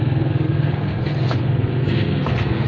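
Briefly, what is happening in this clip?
Wooden pestle pounding shredded green papaya salad in a clay mortar.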